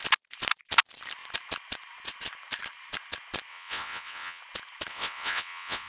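Quick, sharp clicks and snips, about four a second, from a guillotine paper cutter as photo prints are trimmed to size.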